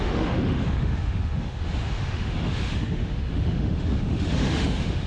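Strong wind buffeting the microphone over waves rushing and splashing against a small fishing boat at sea, rising in louder surges a few times.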